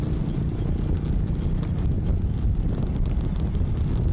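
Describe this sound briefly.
Motorcycle engine running steadily while riding in traffic, with heavy wind rumble on the microphone.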